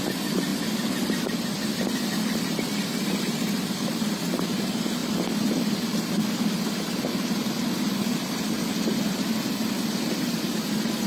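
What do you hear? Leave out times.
Boat engine idling steadily.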